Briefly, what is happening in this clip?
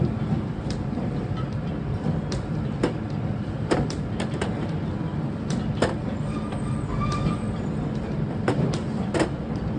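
Soap-bar chain conveyor machine running with a steady low hum.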